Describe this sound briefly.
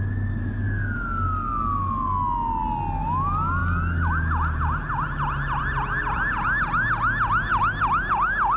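Fire truck siren: two slow rising-and-falling wails.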